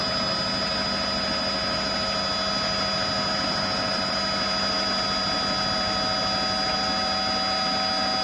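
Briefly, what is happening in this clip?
Steady hum of a helicopter in flight heard from on board: several unchanging tones over an even rush of noise, with no change in pitch or level.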